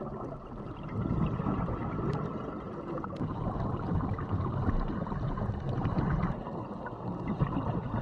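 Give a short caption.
Water washing and gurgling, with a few faint clicks.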